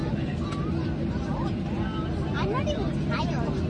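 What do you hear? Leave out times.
Airliner cabin noise while taxiing: a steady low drone from the jet engines.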